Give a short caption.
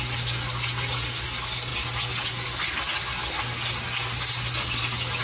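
Chopped onions sizzling in oil in a stainless steel wok: a fine, steady crackle of many small pops, over a steady low hum.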